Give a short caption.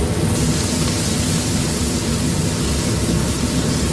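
Sliced garlic and shallots sizzling in hot oil in a wok, stirred with a spatula.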